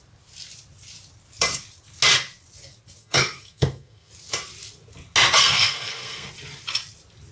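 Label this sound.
spoon on pan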